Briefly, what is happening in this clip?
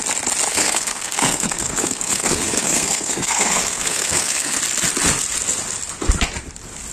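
Cellophane wrapper crinkling and crackling around a dry porous car-wash sponge as it is handled and pulled out of the packaging.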